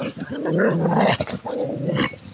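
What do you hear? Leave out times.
A dog making drawn-out, low-pitched vocal sounds in several bouts.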